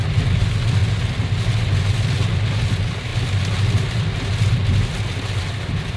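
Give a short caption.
Heavy rain falling on a moving car's windshield and body, heard inside the cabin over a steady low rumble of road and engine.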